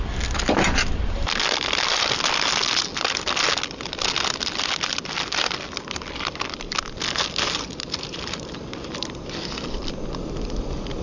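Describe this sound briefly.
Crinkling and rustling with scattered clicks and crackles.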